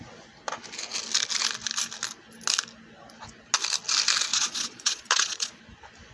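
Small gold-tone metal charms clinking and jingling against each other as fingers stir and pick through a heap of them in a plastic compartment box, in bursts of rapid clinks with the longest near the end.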